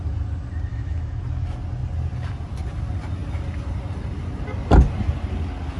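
Rear door of a 2020 Chevrolet Silverado 1500 crew cab shut with a single loud thud about four and a half seconds in, over a steady low rumble.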